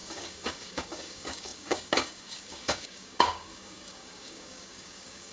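Spatula scraping and tapping against a nonstick frying pan while stirring a bean and scrambled-egg stir-fry, over a soft frying sizzle. The stirring ends with a louder knock a little before three and a half seconds in, leaving only the faint sizzle.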